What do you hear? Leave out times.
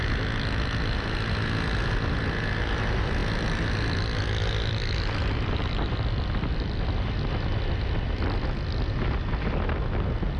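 Motorcycle engine running steadily at cruising speed amid highway traffic, with other vehicles' engines passing.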